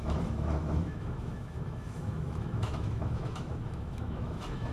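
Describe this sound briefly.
Inside a Manchester Metrolink tram running along street track: a steady low rumble of wheels on rail and the traction motors.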